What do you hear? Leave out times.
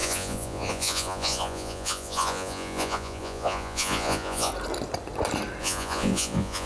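Close-miked eating sounds: a person chewing boiled yam with owo stew, with many irregular wet mouth clicks.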